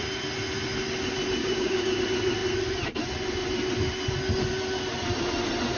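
Electric drill running steadily at constant speed with a hole-cutting bit pressed into the caravan floor, with a momentary break about three seconds in. The bit is hard to drill with and barely cutting because it is still plugged with the core from the previous hole.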